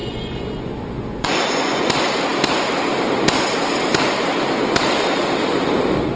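A shot timer beeps once, then about six handgun shots fire in quick succession, roughly half a second to a second apart.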